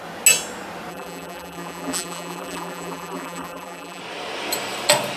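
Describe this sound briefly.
Steady rushing noise of a coal forge fire under its air blast. Steel blacksmith tools clink against metal.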